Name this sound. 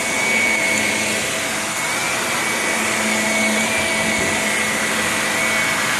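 vacuum cleaner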